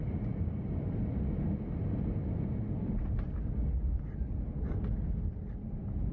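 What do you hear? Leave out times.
Cabin noise of an Airbus A320 landing and rolling out on the runway: a loud, steady rumble of wheels and engines.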